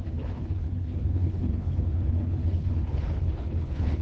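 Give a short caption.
Scania N230UD OmniCity double-decker bus heard from inside while driving: its five-cylinder diesel engine and ZF automatic gearbox give a deep, steady drone.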